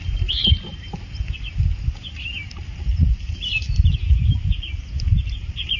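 Outdoor ambience: low irregular rumbling with short high chirps, likely from a bird, every second or so.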